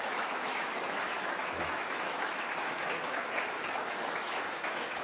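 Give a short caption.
Audience applauding steadily.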